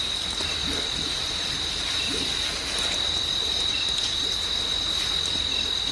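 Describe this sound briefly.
Night insect chorus: one steady high-pitched trill that never breaks.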